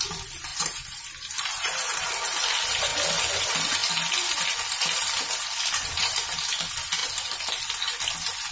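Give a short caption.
Rice and vegetable cutlets, dipped in egg, shallow-frying in hot oil in a frying pan: a steady sizzle and crackle.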